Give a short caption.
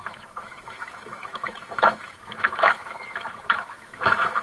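Kayak paddling: water splashing and slapping at the kayak's bow and paddle blades dipping, in irregular sharp splashes over a constant wash of water.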